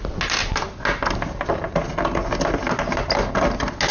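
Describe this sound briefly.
Small screwdriver backing screws out of the plastic case of an Atari SF314 floppy drive: a run of light clicks and scraping.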